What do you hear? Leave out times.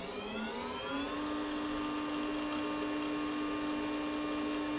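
Teknomotor CNC router spindle run without its cooling fan.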